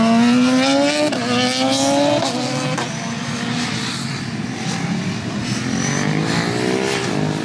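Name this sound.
motorcycle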